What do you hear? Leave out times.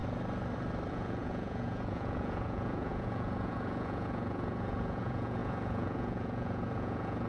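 ATV engine running steadily at cruising speed, its pitch and loudness holding even throughout.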